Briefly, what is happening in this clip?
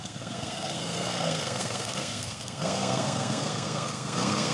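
Enduro dirt bike engines revving up and down on a forest trail. The engine sound fades as one bike rides off.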